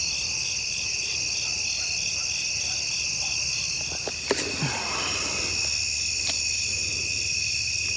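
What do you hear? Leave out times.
Steady night chorus of crickets and other insects, with a rapid pulsing rhythm.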